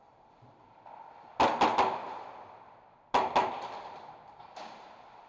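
Airsoft gunfire: three sharp cracks in quick succession, then two more about a second and a half later and a fainter one after that, echoing off the warehouse walls.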